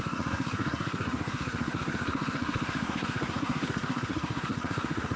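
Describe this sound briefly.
Small engine running steadily at one constant speed, the kind that drives a water pump draining a pond through a hose.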